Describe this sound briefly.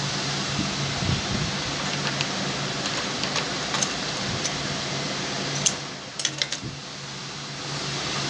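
Lockstitch sewing machine running with a steady hum.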